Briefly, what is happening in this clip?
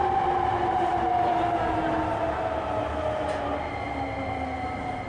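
Nagoya Municipal Subway N3000-series train running, its IGBT-VVVF inverter and traction motors whining in a slowly falling pitch as the train slows, the sound easing off gradually.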